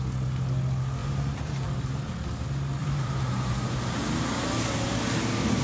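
Toyota Land Cruiser J100's engine running under load as it drives through shallow muddy water, with water splashing and the revs rising and falling about four and a half seconds in.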